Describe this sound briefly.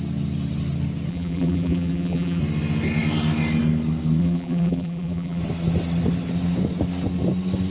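A vehicle engine running under way.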